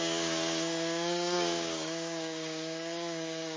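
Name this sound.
chainsaw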